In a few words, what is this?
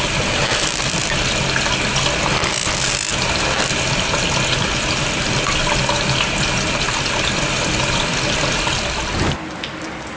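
water tap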